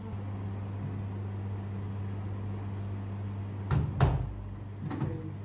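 The glass door of an LG FHT1207ZNL 7 kg front-loading washing machine is pushed shut on a load of clothes: a single thud with a latch click about three and a half seconds in. A steady low hum runs underneath.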